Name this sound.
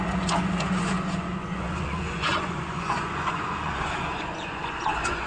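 truck loading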